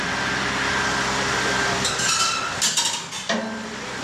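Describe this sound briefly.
Hitachi Zaxis 700 excavator's diesel engine running as its steel crawler tracks creep along a low-loader trailer deck.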